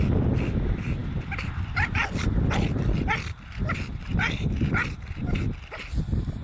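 American bully dog barking in short, high yips, repeated irregularly over a steady low rumble.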